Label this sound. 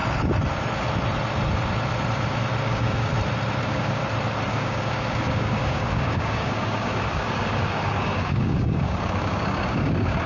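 diesel engine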